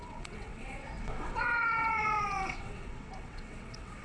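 Domestic cat giving one long meow, about a second long and falling slightly in pitch: a hungry cat asking to be fed.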